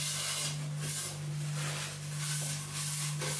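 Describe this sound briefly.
Paper towel wiping the inside of an air fryer and its basket.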